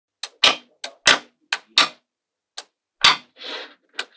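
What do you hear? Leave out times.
Small magnetic balls snapping together one after another as they are placed, in sharp clicks at irregular intervals.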